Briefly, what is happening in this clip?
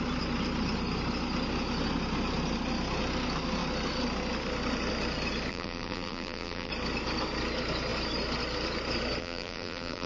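Bengal gram (chickpea) reaper-harvester running steadily, its engine giving a loud, even mechanical drone.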